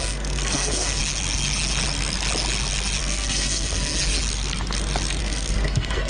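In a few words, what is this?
water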